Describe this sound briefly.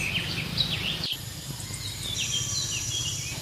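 Forest ambience: birds calling in repeated short chirping phrases, several of them falling in pitch, over a steady low background rumble.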